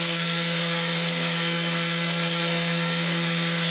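Brushless outrunner motor (4250-size, 480KV) running at a steady speed and spinning its output shaft through a universal joint, giving an even hum with a high whine above it.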